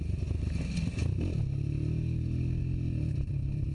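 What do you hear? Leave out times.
Suzuki LT-R450 quad's single-cylinder four-stroke engine running under load, its pitch rising and falling again and again as the throttle is opened and closed, heard from the rider's seat.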